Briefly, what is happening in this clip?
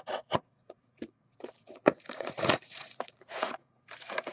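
Plastic shrink wrap being slit and torn off a sealed trading-card box, crinkling and crackling in irregular bursts, with a few sharp clicks as the box is handled.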